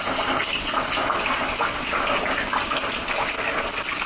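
Rainwater running off a roof and splashing into a white plastic bucket: a steady rush of water with many small irregular drips and splashes.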